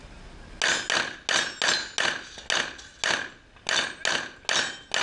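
Limited-division competition pistol fired in a fast string of about eleven shots, starting about half a second in at roughly two to three shots a second, with a few slightly longer gaps.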